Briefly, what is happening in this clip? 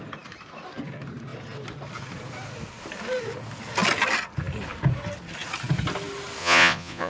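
Mason's trowel scraping and scooping cement mortar in a basin: a series of short scrapes and knocks.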